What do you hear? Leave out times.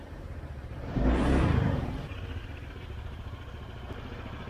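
Street ambience with a steady traffic rumble.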